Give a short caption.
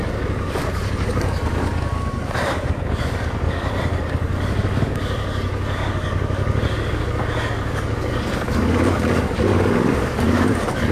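Trail motorcycle's engine running under way on a dirt track, the throttle opening and closing.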